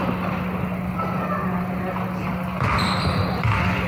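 Basketball bouncing twice on a gym floor, a little under a second apart.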